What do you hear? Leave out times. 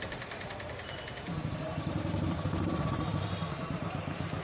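Street ambience with a motor vehicle engine running.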